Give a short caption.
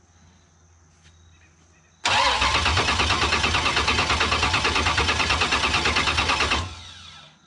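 Starter cranking a supercharged, mechanically fuel-injected V8 with open headers.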